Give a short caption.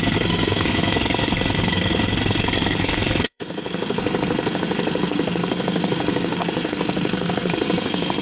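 Homemade hot-air Stirling engine running under load, with the fan spinning on its shaft: a steady, rapid mechanical clatter.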